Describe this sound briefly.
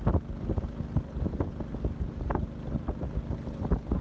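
Motor of a small narrow river boat running steadily under way.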